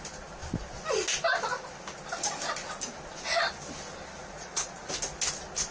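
Scattered crunches and sharp clicks of people chewing a dry, crunchy fried lentil snack, with a dull thump about half a second in and a few brief squeaky vocal noises.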